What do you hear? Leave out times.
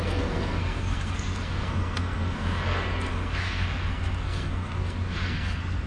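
A steady low rumble throughout.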